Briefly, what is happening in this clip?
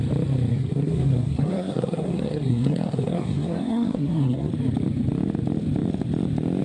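Several dirt bike engines idling and revving, their pitch rising and falling again and again as the bikes pull away one after another.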